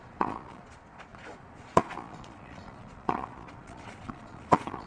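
Tennis ball struck back and forth by racquets in a rally: four hits about a second and a half apart, sharp loud hits alternating with duller ones.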